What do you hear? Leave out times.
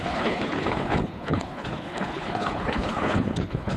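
Passenger train hauled by a WAP-7 electric locomotive rolling past.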